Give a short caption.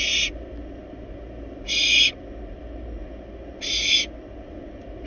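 Barn owl nestling's hissing begging call, the 'snore'.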